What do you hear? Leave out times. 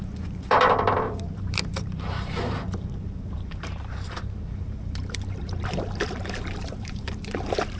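Water sloshing and splashing as hands are dipped into the bay beside a float, over a steady low hum.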